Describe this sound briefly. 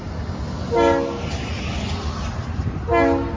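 Norfolk Southern GP38-2 diesel locomotive's horn sounding four blasts as the train approaches a grade crossing: a short one.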